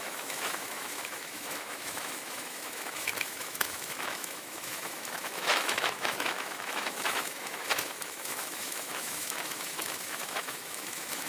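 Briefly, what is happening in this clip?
Bicycle tyres crunching and crackling over a loose gravel road, picked up by a bike-mounted camera as a dense patter of small clicks.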